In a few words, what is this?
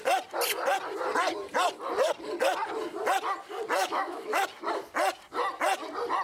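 dog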